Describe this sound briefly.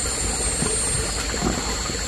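Insects in a steady, high-pitched chorus holding two or three fixed pitches.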